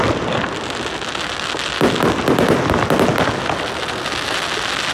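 Fireworks going off: a sharp bang at the start, then a rapid run of about a dozen cracks and pops between two and three and a half seconds in. A continuous crackling hiss of burning stars and fountains runs under it all.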